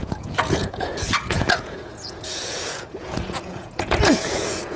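Trials bicycle hopping down stone steps: several sharp knocks as the tyres land on the stone, with mechanical clicking and short squeaks falling in pitch between them.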